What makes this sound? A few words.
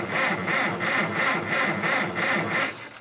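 tractor starter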